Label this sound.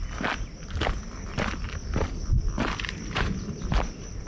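footsteps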